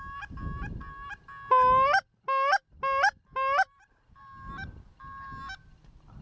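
Goose honking: a string of short honks, then four loud honks about a second in that each break upward in pitch at the end, then a few more short honks. Wind rumbles on the microphone underneath.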